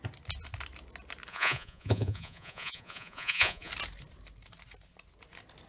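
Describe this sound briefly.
Foil wrapper of a jumbo baseball-card pack being torn open and crinkled by hand.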